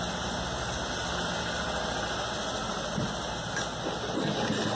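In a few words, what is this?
sewing machine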